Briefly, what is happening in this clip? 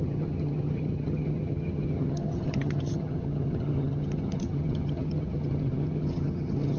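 Cabin noise of a Boeing 777-300ER landing, from its GE90 engines and the airflow: a loud, steady rumble.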